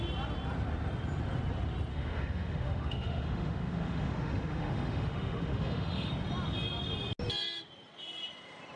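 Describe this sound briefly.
Busy street noise: traffic and people talking, with vehicle horns honking.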